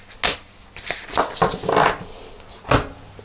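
Tarot cards being drawn from the deck and laid out on a wooden table: a few sharp taps about a second apart, with a soft sliding rustle between them.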